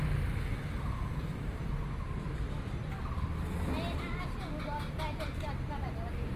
In the corner of the park, Community-based park, Traffic Sound, A group of people chatting, Binaural recordings, Zoom H4n+ Soundman OKM II